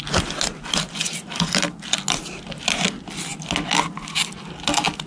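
Fillet knife cutting along a crappie's body, the blade scraping and clicking against the bones in a quick, irregular series of ticks. Hearing the knife hit the bone is the sign the cut is running close along the skeleton and the fillet is being taken properly.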